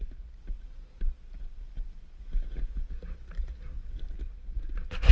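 Crampons and boots crunching and scraping on brittle ice in scattered small clicks and scuffs as a climber is lowered on a rope, over a low rumble of wind on the helmet camera's microphone. A loud burst of scraping noise comes near the end.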